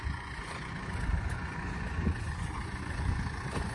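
A John Deere utility tractor's diesel engine running steadily as the tractor moves slowly, its sound mostly low-pitched.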